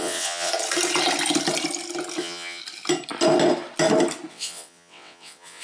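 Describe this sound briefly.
A cocktail poured from a stainless-steel shaker over crushed ice into a tall glass.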